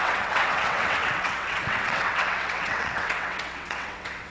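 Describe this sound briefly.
Audience applause.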